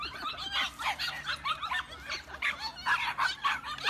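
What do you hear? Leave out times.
Several puppies yapping and barking in rapid, overlapping high-pitched yips, with some whimpering.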